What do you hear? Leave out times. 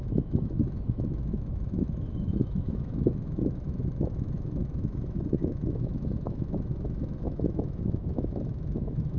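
Low, steady rumble of a car's engine and tyres heard from inside its cabin while it moves slowly in traffic, with frequent small knocks and rattles running through it.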